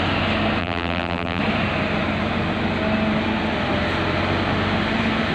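Diesel engine of a Kaiser spider excavator running steadily at close range, a loud, even engine drone.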